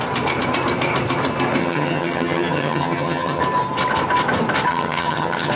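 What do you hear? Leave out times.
Steam traction engine running along the road, its motion giving a quick, even beat of sharp clanks and chuffs.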